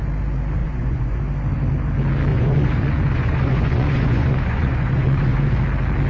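Steady rumbling noise with a constant low hum underneath, unbroken throughout.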